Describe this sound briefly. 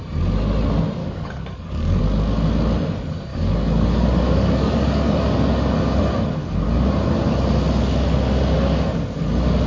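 JCB 3DX backhoe loader's diesel engine running under load as the backhoe digs in wet mud.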